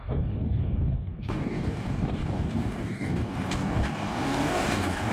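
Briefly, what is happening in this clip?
Rally car driven hard on a gravel forest stage.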